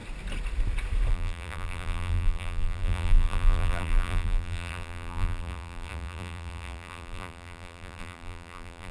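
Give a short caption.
Small sailing dinghy under way: water washing and lapping against the hull.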